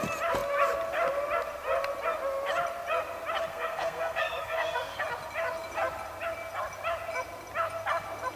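A pack of beagles baying as they run a rabbit's track: short, repeated, overlapping bawls, easing off near the end.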